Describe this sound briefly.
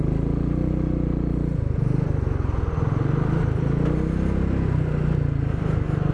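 Motorcycle engine working hard up a steep, rough gravel climb.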